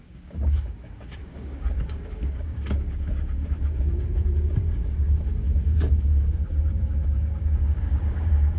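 Steady low rumble of a car driving at highway speed, heard from inside the cabin, with scattered small clicks over it. It sets in about half a second in and cuts off suddenly just before the end.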